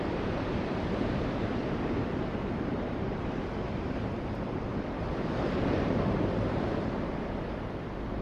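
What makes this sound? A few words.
ocean waves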